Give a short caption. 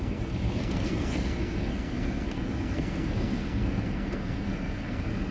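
Steady low rumble of engine and road noise from a moving vehicle.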